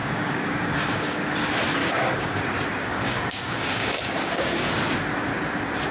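A phone camera being handled and moved about: a few light knocks and rustles over a steady background hiss.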